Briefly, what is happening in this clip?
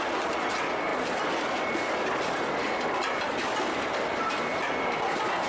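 Heavy chain-plate conveyor running in a steel ball hot-rolling line: a steady, dense metallic clatter with many small clicks, over a faint high whine.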